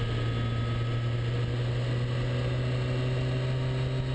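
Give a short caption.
Motorcycle engine running steadily at road speed under a constant rush of wind.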